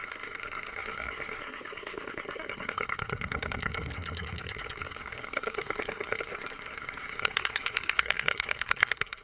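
Small Suzuki 2.5 hp single-cylinder four-stroke outboard on a kayak running steadily with a fast, even pulse. About seven and a half seconds in, a louder rapid clicking, about seven clicks a second, lasts some two seconds.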